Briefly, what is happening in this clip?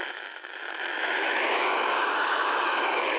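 Old AM radio tuned to about 530 kHz giving out loud static, its interference from corona discharge on a high-voltage transformer.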